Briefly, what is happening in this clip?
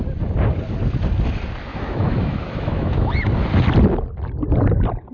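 Wind buffeting an action camera's microphone over choppy sea and waves washing against a sit-on-top kayak.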